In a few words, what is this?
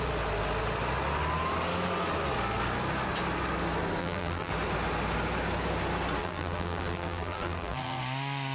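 chainsaw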